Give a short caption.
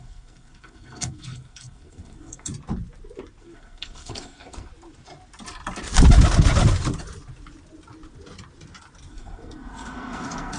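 Fancy pigeons cooing.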